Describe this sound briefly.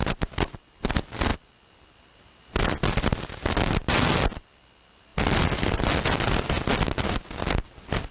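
Wind buffeting the microphone in irregular gusts, loud stretches of rumbling noise broken by short quiet gaps.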